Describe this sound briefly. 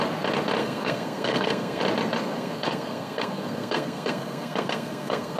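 Fireworks finale.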